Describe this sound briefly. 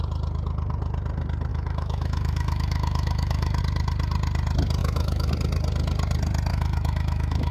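IMT 539 tractor's three-cylinder diesel engine running steadily while pulling a plough through soil.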